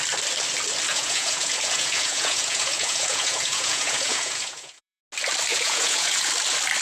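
Shallow water running and trickling steadily, with many small splashes and drips. The sound fades out briefly about five seconds in and comes back a little louder.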